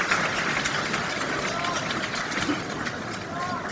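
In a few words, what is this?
crowd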